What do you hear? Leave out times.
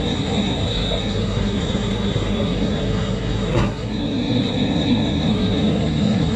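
Case TR320 skid steer's diesel engine running under throttle, heard from inside the open cab, with a steady high whine over the engine hum.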